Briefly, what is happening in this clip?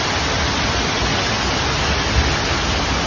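Steady rush of water in a log flume ride's channel as the log boat travels through it, with a low rumble underneath.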